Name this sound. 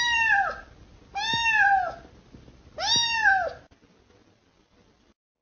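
cat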